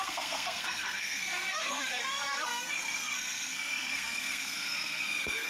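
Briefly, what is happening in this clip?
Electric motor of a battery-powered ride-on toy go-kart whining steadily as it drives over dirt.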